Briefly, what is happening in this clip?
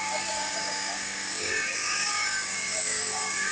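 A power tool's motor runs steadily with a whir and a bright hiss.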